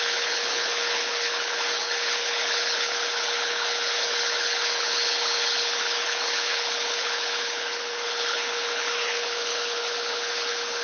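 Electric saw running steadily with its blade cutting between the sections of a cast iron radiator: a continuous, loud motor-and-blade noise with one unchanging pitched tone.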